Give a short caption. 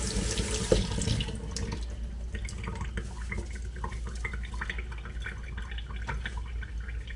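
Kitchen tap running onto broccoli in a glass bowl over a stainless steel sink.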